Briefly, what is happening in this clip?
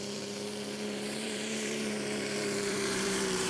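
Diesel engine of a Dodge Ram pickup running hard under full load as the truck pulls a weight-transfer sled. The engine note holds steady and grows louder.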